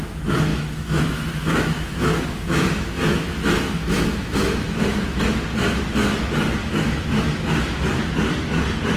Steam train, Branik Station, Praha-Braník, Praha, Czechia - Steam train, Branik Station